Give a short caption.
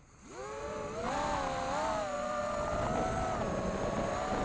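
FPV quadcopter's brushless motors and propellers whining, the pitch rising and falling with the throttle.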